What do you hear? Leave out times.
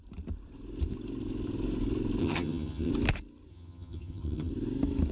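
Yamaha Ténéré 700 World Raid's parallel-twin engine running under load, the throttle opened and eased again and again so the note rises and falls. It starts quieter.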